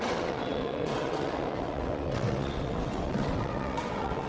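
Badminton rackets striking a shuttlecock: a few sharp hits at uneven intervals, over the steady echoing noise of a busy sports hall.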